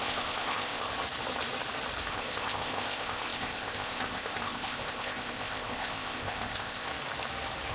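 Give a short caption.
Cornflake-crumbed chicken strips deep-frying in hot oil in a kadhai: a steady sizzle and bubbling crackle of many small pops.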